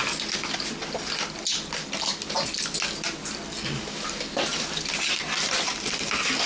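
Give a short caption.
Close-up crunching and chewing of raw celery, with frequent sharp clicks and small knocks of handling at the table.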